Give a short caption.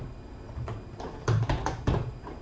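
Computer keyboard being typed on: single key clicks at irregular intervals with pauses between, becoming a quicker run of keystrokes in the later part.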